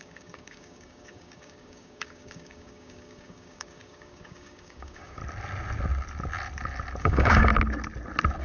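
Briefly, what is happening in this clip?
Underwater: a faint crackling background.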